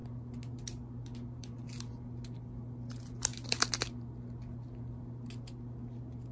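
Small plastic bags of square resin diamond-painting drills being handled: scattered crinkles and clicks, with a quick burst of sharp clicks about halfway through, over a steady low hum.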